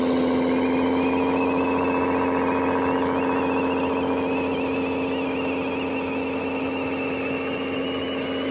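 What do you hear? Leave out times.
Radio-controlled tractor-trailer running.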